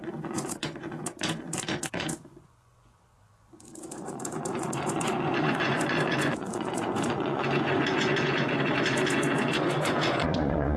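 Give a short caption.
Glass marbles rolling down the curved grooves of a HABA wooden wave slope, clicking against the wood and each other. First a few marbles with sharp separate clicks, a short pause.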